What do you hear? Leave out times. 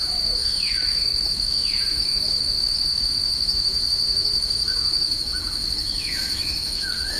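Steady high-pitched insect drone, with many short chirping and warbling bird calls scattered through it.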